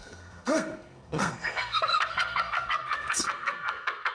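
A man laughing loudly: two short outbursts, then a fast, even run of ha-ha bursts, about five a second, through the second half.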